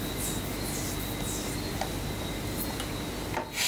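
A run of soft rubbing or swishing sounds over a steady background hiss, then a single click about two seconds in and a louder, short rustle near the end.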